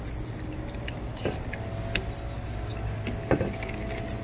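Dog collar tags jingling in a few short metallic clinks as the dogs eat, over a low steady background hum.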